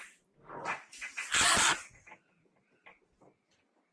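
A short, loud burst of breath noise from a person, such as a forceful cough, about one and a half seconds in, after a few fainter breathy sounds.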